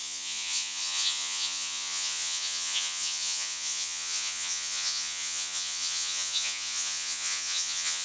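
Potato patties frying in hot oil in a frying pan: a steady sizzle with many small crackles and pops.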